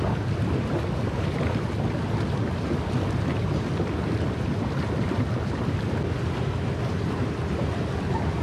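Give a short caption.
Jacuzzi jets churning the water: a steady rush of bubbling, foaming water.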